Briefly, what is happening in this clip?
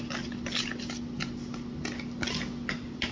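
Wire whisk stirring thick muffin batter in a mixing bowl: quick, irregular scrapes and clicks of the wires against the bowl.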